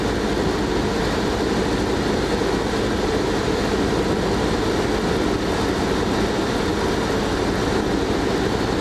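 Socata TB-9 Tampico light aircraft's piston engine and propeller droning steadily, heard from inside the cabin in flight.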